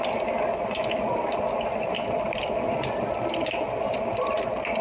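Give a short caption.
Hand-cut potato fries frying in hot oil at about 350°F: a steady sizzling hiss with scattered crackles and pops, starting abruptly as they go in. The oil bubbles up around the moisture on the fries.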